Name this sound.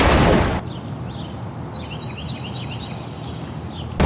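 boat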